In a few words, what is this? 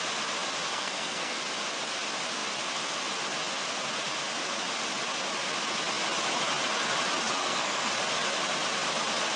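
rain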